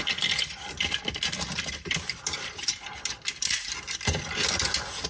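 Small plastic clicks and taps from handling a G1 Bruticus transformer toy as the chest plate is fitted onto the torso, with one sharper snap about two-thirds of the way in.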